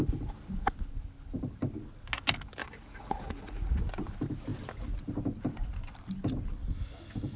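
Scattered knocks, clicks and rustles from handling gear and a freshly caught flathead on a boat deck, over a continuous low rumble.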